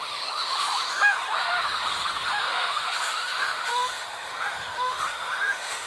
Washington Park, South Doctor Martin Luther King Junior Drive, Chicago, IL, USA - Washington Park with Gendyn Plus Geese
recorded 11/05/2012 with Nick Collins' iGendyn iphone app